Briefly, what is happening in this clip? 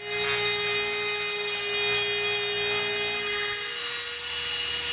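High-speed rotary tool with a carbide sanding drum whining as it grinds into wood. Its pitch falls and rises again as it bites. The sound cuts off abruptly a few times.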